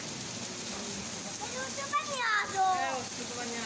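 Heavy downpour hitting a paved street, a steady hiss of rain and running water. A person's voice speaks briefly about halfway through.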